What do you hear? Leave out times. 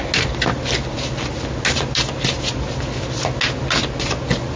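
A deck of reading cards being shuffled and handled: a run of soft, sharp card slaps and flicks in three short bursts.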